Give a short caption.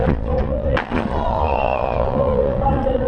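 Soapbox cart rolling fast downhill: a steady rumble of its wheels on wet tarmac with wind on the onboard microphone, under voices calling and shouting.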